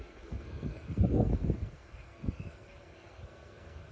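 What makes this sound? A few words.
wind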